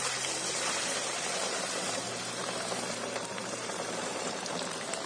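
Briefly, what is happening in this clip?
Battered shawarma bread deep-frying in hot oil in a kadai.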